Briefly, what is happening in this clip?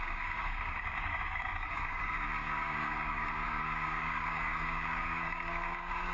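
1960 Cooper T-52 Formula Junior engine heard from the open cockpit at racing speed.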